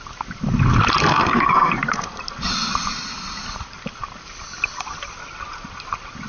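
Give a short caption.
Scuba diver breathing through a regulator underwater.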